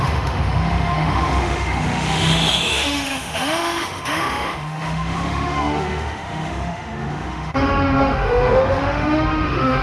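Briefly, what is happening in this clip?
Cars doing donuts: tyres squealing on pavement while the engines rev up and down over and over.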